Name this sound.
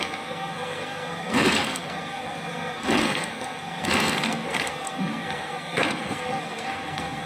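faux leather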